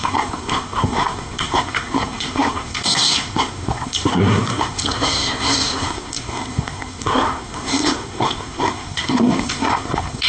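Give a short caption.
Close-miked eating.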